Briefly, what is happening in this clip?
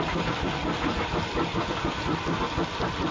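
Industrial saddle-tank steam locomotive working a train, its exhaust beating in a fast, even rhythm that slowly fades as it draws away.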